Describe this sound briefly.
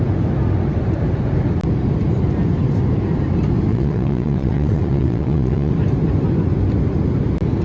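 Steady airliner cabin noise: the even, loud rumble of the jet engines and airflow.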